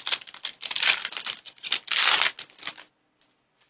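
Foil wrapper of a Panini Chronicles football card pack being torn open and crinkled: a run of crackles, loudest a little over two seconds in, stopping suddenly at about three seconds.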